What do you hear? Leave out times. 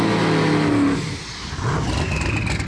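Car engine revving hard.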